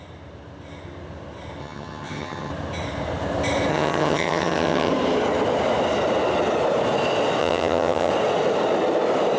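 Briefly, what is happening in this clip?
Amtrak passenger train approaching and passing at speed. The locomotive's engine builds up with clicks from the wheels.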